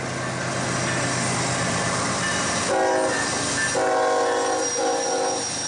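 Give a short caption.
Norfolk Southern freight train led by two GE diesel locomotives.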